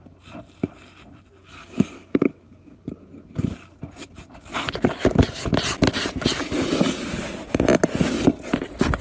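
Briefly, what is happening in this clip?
A cat scratching and tearing at a cardboard box.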